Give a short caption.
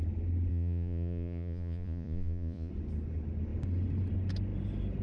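Scattered clicks and knocks while a fuel pump nozzle is handled.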